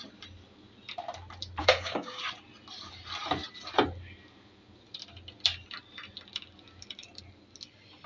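A whisk stirring thin batter in a glass bowl, ticking and clicking against the glass at irregular intervals with soft scrapes. The clicks are busiest in the first half and thin out near the end.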